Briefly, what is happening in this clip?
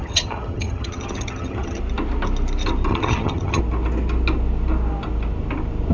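Irregular light clicks and taps of hands working on an air conditioner's pipework and insulation where it passes through a wall.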